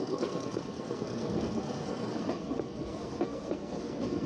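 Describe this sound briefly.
Meitetsu 100 series electric train pulling out of a station: its wheels clack over the rail joints, under a steady tone from the train that sounds like a fire alarm. The sound builds as the train passes and fades as it pulls away.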